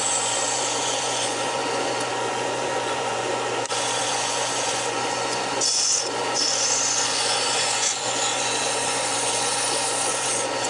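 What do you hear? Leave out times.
Scroll saw running with a steady hum while its reciprocating blade cuts through a wooden block.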